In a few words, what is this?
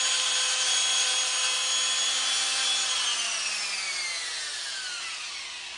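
power tool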